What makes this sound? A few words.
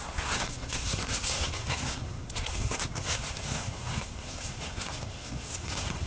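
fireplace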